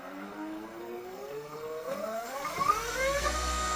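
A 2 kW electric car-conversion motor running with no load through its controller. Its whine climbs steadily in pitch as it speeds up, rises more quickly about two and a half seconds in, then levels off into a steady high whine at top speed.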